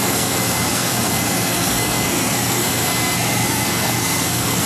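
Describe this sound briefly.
A 10 hp Rietschle VC 303 oil-lubricated rotary vane vacuum pump running with a steady low hum and a thin, steady high tone above it.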